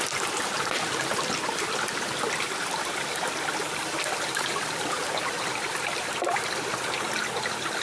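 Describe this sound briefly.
A small stream trickling steadily, with scattered sharp crackles and pops from the wood fire under oysters grilling on a wire rack, a few of them louder.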